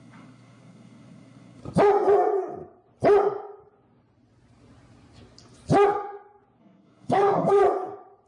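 Clumber Spaniel barking at another dog that holds a ball: about seven deep barks, some in quick pairs, with pauses of a second or more between.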